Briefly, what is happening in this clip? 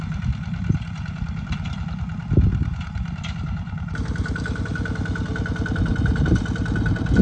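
Two-wheel walk-behind tractor's single-cylinder diesel engine chugging steadily under load as it pulls a plough through dry soil, with a few sharp knocks and clanks from the machine.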